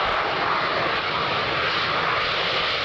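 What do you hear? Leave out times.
F-15 Eagle's twin turbofan engines giving a loud, steady jet roar as the fighter rolls fast along the runway.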